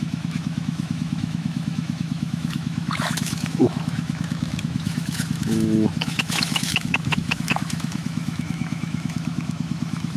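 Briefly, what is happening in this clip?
A small engine running steadily with a fast, even pulse.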